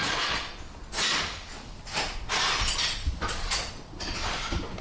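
Footsteps scuffing on a gritty floor, about one a second, each a short scrape with a dull thud under it.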